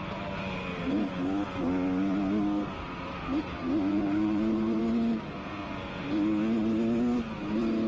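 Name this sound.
dirt bike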